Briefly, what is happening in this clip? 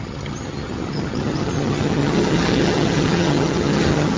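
Sea waves breaking among rocks and washing up a pebble beach, with wind.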